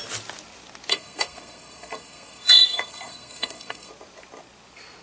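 Steel hand tools clicking and clinking against metal, as sockets and a long-handled wrench are handled and fitted onto a rusted fastener on a drum-brake backing plate. One sharp metal clank rings on briefly about two and a half seconds in.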